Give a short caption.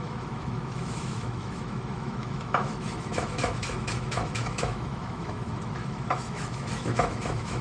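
Chef's knife chopping shallots on a bamboo cutting board.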